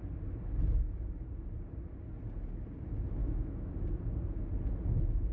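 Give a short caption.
A car driving at steady speed: an even, low rumble of tyre and engine noise, with scattered faint ticks.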